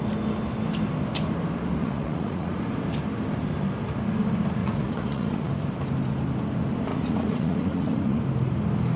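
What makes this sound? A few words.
siren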